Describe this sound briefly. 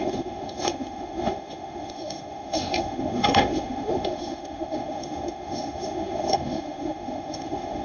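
A person chewing a mouthful of clay, slow soft wet chewing and squishing.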